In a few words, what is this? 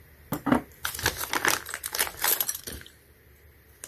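plastic bag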